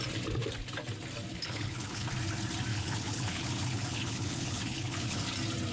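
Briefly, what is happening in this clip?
Water running and splashing over a steady low motor hum.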